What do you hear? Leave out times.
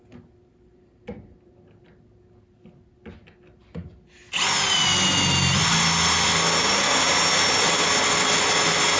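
Power drill boring rivet holes for a trim plate.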